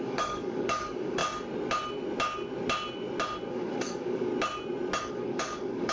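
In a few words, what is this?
hammer and anvil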